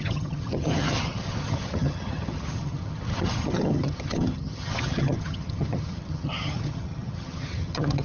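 Irregular knocks and bumps against a kayak while a hooked bass is fought on light tackle, with the loudest thumps about three and a half to four and a half seconds in and again near the end.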